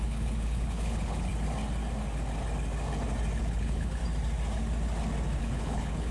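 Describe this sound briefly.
Car engine idling steadily at an even, unchanging level.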